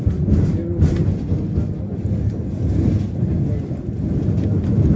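BKM 60102 tram in motion, heard from inside: a loud, steady low rumble of its running gear on the rails, with a few faint knocks.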